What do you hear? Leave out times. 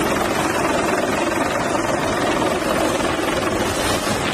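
HAL Dhruv twin-turbine helicopter hovering overhead and lifting an underslung load.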